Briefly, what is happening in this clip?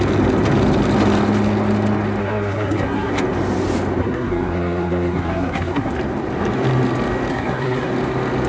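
Renault Supercinco (Super 5) Campus engine pulling at road speed, heard from inside the cabin with road noise.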